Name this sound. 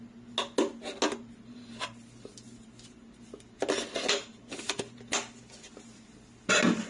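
metal parts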